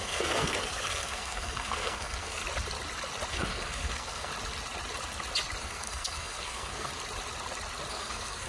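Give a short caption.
Shallow stream water running and trickling steadily over rocks.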